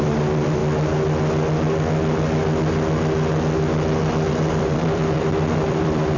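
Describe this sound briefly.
Airboat's engine and air propeller running at speed, a loud steady drone whose pitch steps up and down as the throttle changes.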